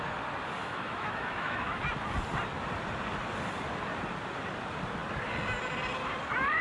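Common guillemot breeding colony: a steady hiss of background noise with scattered faint bird calls, and one louder call near the end that rises and falls in pitch, lasting under a second.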